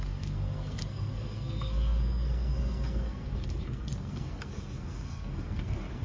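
Car driving noise heard from inside the cabin: a low engine and road rumble that swells about two seconds in and eases off after.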